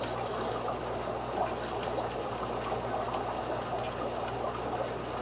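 A few faint, scattered clicks of a pudding Djungarian hamster nibbling food in wood shavings, over a steady watery background hiss and a low hum.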